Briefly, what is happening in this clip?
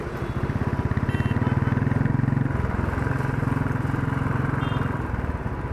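Motorcycle engine running under way in traffic, the note easing off briefly a few times, with road and wind noise.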